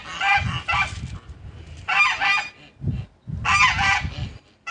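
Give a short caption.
Domestic geese honking.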